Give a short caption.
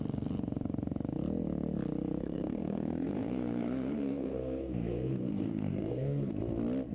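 2011 KTM 350 XC-F's single-cylinder four-stroke engine revving up and falling back again and again as the bike is ridden hard around a dirt motocross track, heard from the rider's helmet. The engine note drops off briefly a few times.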